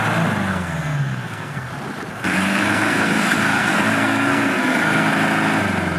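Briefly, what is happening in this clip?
Land Rover Defender engine revving up and down over and over: its pitch falls.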